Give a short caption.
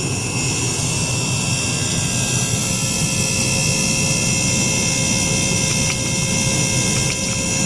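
Ultrasonic cleaning bath running: a steady buzzing hiss with several constant tones. The sound changes abruptly a few times.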